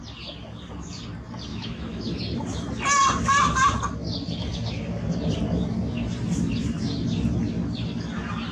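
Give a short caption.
Small birds chirping busily, many short high chirps one after another.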